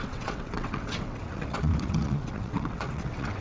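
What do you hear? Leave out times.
Irregular crunching steps on snow and frozen ground over a steady low rumble.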